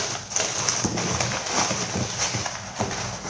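Crumpled kraft packing paper rustling and crinkling as it is pulled about inside a cardboard box: a dense, irregular run of crackles.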